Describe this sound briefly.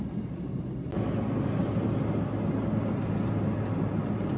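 Engine and road noise inside the cabin of a moving 2008 Honda City, a steady low rumble.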